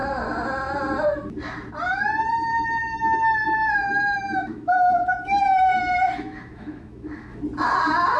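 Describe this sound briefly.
A woman in labour crying out in pain.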